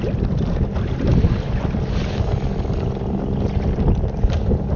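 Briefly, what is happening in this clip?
Strong wind buffeting the microphone in gusts, over choppy water lapping around a kayak.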